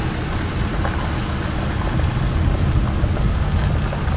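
Car driving on a dirt road: steady low rumble of engine and tyres on gravel, with wind buffeting the microphone.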